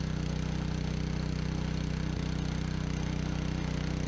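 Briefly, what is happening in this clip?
Earthquake Victory rear-tine tiller's Kohler engine running steadily under load as its tines churn garden soil.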